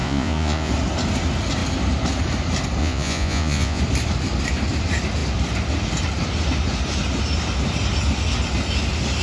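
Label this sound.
freight train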